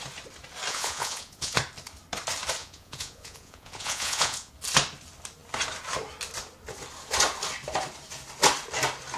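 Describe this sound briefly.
Cardboard hobby box of Upper Deck hockey card packs being opened and emptied: an irregular run of cardboard scrapes, taps and packaging rustles as the packs are handled and set down on a glass counter.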